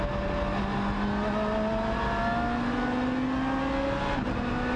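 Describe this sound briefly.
Lotus race car's engine heard from inside the cockpit under hard acceleration, its pitch climbing in long pulls and dropping back at each gear change, over a steady rumble of road noise.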